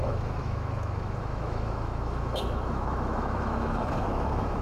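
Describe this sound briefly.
Motorcycle engine running steadily under road and city-traffic noise as it rides along.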